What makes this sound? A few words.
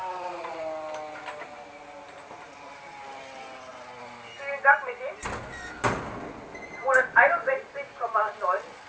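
model car engine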